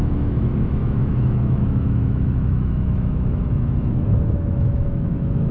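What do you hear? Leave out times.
Supercharged 6.2-litre HEMI V8 of a 2020 Dodge Challenger Hellcat Widebody, heard from inside the cabin with road noise, running as a steady low rumble while cruising.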